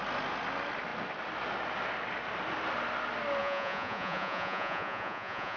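Engine-driven road-works machinery running at a steady level, a dense even noise with no distinct knocks or changes.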